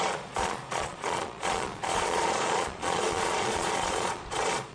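Cordless power tool driving an 18 mm socket to run the nut off the rear panhard bar bolt: short bursts about three to four times a second, then two longer steady runs, stopping about four and a half seconds in as the nut comes off.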